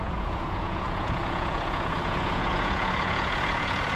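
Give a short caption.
Route buses driving through a bus terminal.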